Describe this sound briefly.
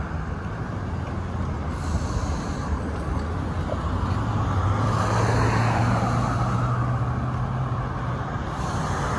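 Road traffic on a multi-lane road: a steady hum of tyres and engines, with vehicles passing close one after another.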